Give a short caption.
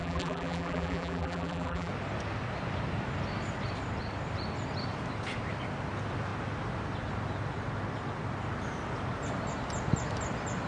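Birds calling in a few short runs of quick, repeated high notes over a steady outdoor background hiss.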